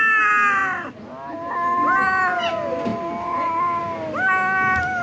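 Cats yowling as they fight: three long, drawn-out yowls, some overlapping, several trailing down in pitch at their ends, the first the loudest.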